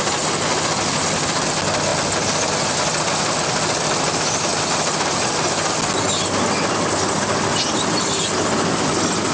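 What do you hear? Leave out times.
ACE ACT 60 combine harvester running steadily while cutting a standing grain crop: a dense, even machine noise from the engine, reel and cutting and threshing gear.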